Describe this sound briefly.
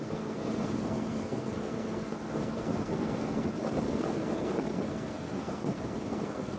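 Honda sport bike engine running at a steady highway cruise, its pitch holding constant, with wind rushing over the onboard microphone.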